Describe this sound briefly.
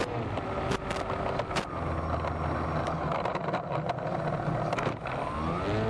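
Electric motor and propeller of an RC airplane running in flight.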